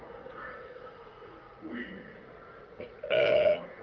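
A man burps once, loudly, a little over three seconds in, after drinking from carbonated drinks. A shorter, softer vocal sound comes about two seconds in.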